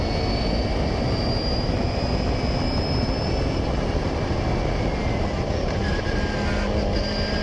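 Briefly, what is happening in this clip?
Onboard sound of a 1976 Beagle Mk4 Clubmans racing car at speed: the engine note rises and falls through the gears under a loud, steady rush of wind noise on the microphone.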